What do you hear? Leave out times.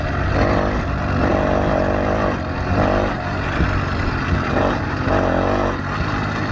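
Motorized bicycle's small engine running hard under way. Its pitch rises and falls several times as the throttle is opened and eased.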